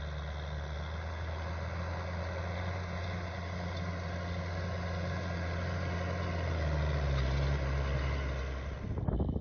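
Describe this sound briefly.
Fendt 920 Vario TMS tractor's six-cylinder MAN diesel engine working under load while pulling a Horsch Joker disc harrow.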